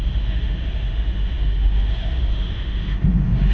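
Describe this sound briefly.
Wind rushing over the camera microphone on a moving motorcycle, with a steady low rumble from the ride.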